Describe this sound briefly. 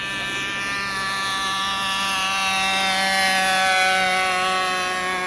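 Radio-controlled model plane's propeller motor buzzing in flight.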